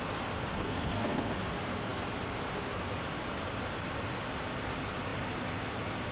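Engine and road noise of a bus at highway speed, heard inside the driver's cab: a steady low hum under a constant rush of tyre and wind noise, swelling briefly about a second in.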